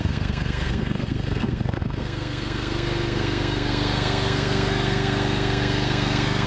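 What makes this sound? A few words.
generator engine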